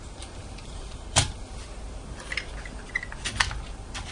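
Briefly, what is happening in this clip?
Scattered plastic clicks and knocks from a Lego Technic model buggy on a wooden table.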